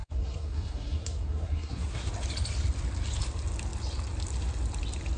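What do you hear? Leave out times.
Outdoor ambience: scattered faint bird chirps over a steady low rumble.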